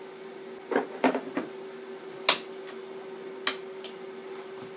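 Handling of a Tefal ActiFry air fryer's plastic bowl and parts while potato sticks are loaded: a few soft knocks about a second in, then two sharp plastic clicks, over a faint steady hum.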